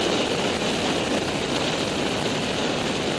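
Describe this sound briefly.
Engine of an off-road vehicle running steadily under way on a dirt trail, mixed with dense wind and ride noise on the camera.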